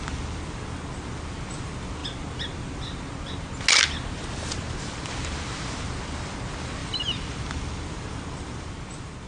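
A DSLR camera shutter fires once: a single short, sharp click about three and a half seconds in. Under it is a faint, steady outdoor background with a few small bird chirps.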